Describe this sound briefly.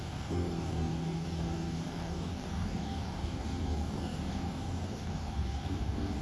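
A steady hiss of water spraying from a sheared fire hydrant over the low running of a fire engine.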